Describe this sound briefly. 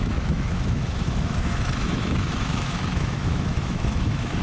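Strong wind buffeting the microphone as a loud, steady low rumble.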